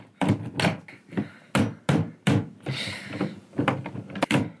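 Claw hammer knocking at the lid seam of a wooden shipping crate bound with metal strips: about ten sharp knocks at uneven intervals, with a short scraping sound about three seconds in as the lid is worked loose.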